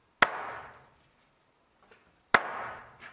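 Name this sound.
mallet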